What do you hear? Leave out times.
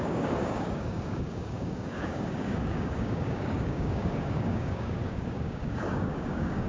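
Ocean surf washing in over a shallow beach, a steady rush of breaking water that swells a little now and then.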